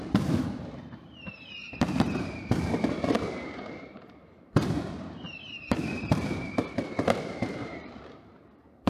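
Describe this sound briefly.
Fireworks.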